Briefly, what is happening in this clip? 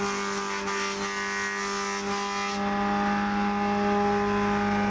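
Grass chopper driven by a 1 hp electric motor, running with a steady loud hum while chopping elephant grass fed in by hand.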